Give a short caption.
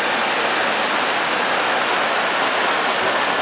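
Steady rush of a river waterfall and rapids pouring over granite boulders.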